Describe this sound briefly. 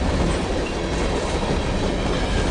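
Freight train of covered hopper cars rolling past, a steady loud rumble of wheels on rail with clickety-clack over the joints.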